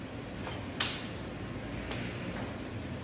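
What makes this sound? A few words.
martial arts moves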